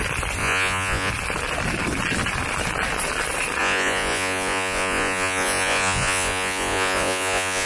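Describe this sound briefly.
Heavy rain falling steadily: a dense, even hiss made of many small drop impacts.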